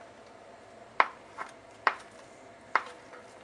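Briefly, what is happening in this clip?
A plastic meat tray knocking against a nonstick pot as ground beef is tipped out of it.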